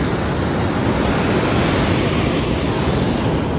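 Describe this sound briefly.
Steady rush of wind on the microphone and surf washing at the shoreline, with no distinct events.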